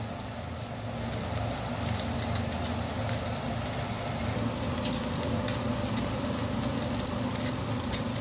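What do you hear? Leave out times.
Skewered eel fillets sizzling over charcoal on a wire grill, with scattered small crackles and a steady low hum underneath.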